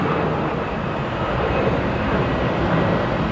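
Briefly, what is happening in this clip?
Twin-turbofan Airbus A330 at takeoff thrust, climbing away: a loud, steady jet engine noise.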